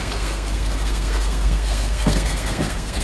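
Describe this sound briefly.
Pencil shading on paper: faint, steady scratching of graphite strokes.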